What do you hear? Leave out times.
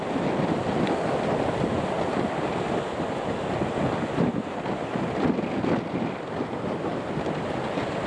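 Lockheed Martin C-130J Hercules turboprop engines running as the aircraft taxis on two engines, a loud, steady rumble without breaks.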